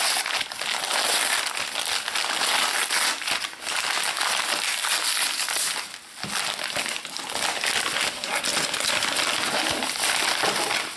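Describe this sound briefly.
A padded paper mailer (Sealed Air envelope) being torn open and crumpled by hand: continuous loud crinkling and ripping of paper and tape.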